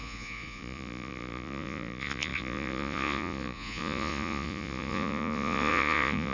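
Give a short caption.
Dirt bike engine running and revving up and down while riding a rough trail, heard from a camera mounted on the bike, with rattling and scraping.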